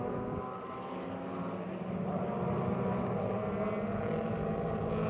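Two classic race cars, a 1967 Datsun Fairlady 2000 with its 2.0-litre four-cylinder engine and a Porsche 911, running hard through a corner. Their engines blend into a steady multi-tone drone at fairly even revs.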